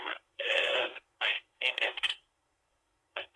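A voice over a telephone line: two drawn-out sounds, then a couple of shorter syllables, with no words made out.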